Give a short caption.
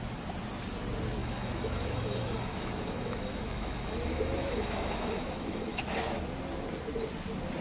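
Pigeons cooing over and over, mixed with clusters of short, high chirps from small birds.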